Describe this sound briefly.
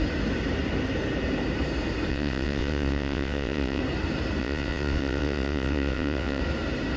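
Amtrak Auto Train's enclosed auto-carrier cars rolling past: a steady, continuous rumble of wheels on the rails, with a faint steady high ringing over it.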